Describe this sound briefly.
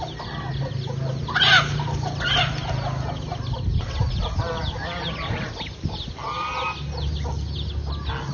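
A hen clucking.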